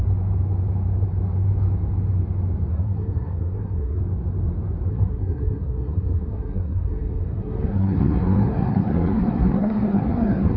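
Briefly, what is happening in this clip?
Cabin running noise of an H5 series Shinkansen train at speed: a steady rumble of wheels and air with a low hum.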